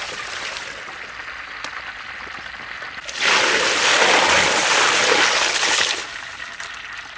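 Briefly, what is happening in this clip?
Water poured from a metal basin over a heap of young green coconuts in two runs.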